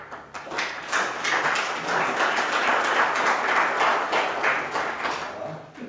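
Audience applauding: a few separate claps at first, quickly building into dense applause that fades away near the end.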